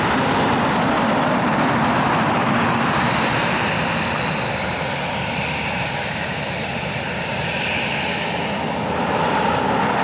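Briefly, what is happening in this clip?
Airbus A320's CFM56-5 turbofan engines running at low power as the jet taxis.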